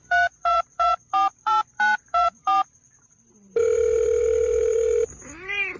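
Phone keypad dialling tones: about ten short two-tone beeps, about three a second. Then a steady phone tone for about a second and a half, and near the end a single short cat meow that rises and falls in pitch.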